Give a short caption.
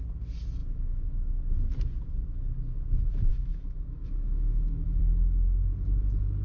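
Car cabin road noise while driving slowly: a steady low rumble of tyres and engine.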